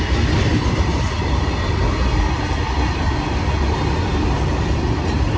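Train running along the track: a steady, loud low rumble of wagons and wheels on the rails.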